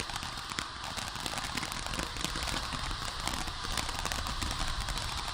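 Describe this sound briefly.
Multi-effect ground fountain firework spraying sparks, heard as a faint steady hiss with scattered light crackles.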